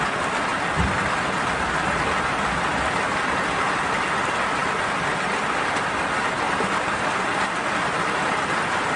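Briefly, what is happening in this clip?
Steady rain falling.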